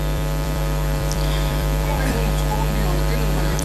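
Steady low electrical mains hum from the microphone and sound system, unchanging throughout.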